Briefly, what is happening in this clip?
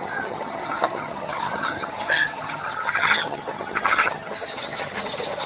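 A flock of plain chachalacas feeding together, giving scattered short calls and scratchy chatter over a steady high hiss.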